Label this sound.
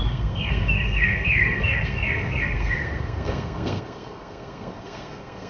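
bird call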